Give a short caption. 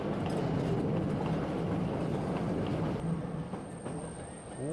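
Red Hakone Tozan Railway electric train running past on the track, a steady low rumble with faint clacks from the wheels.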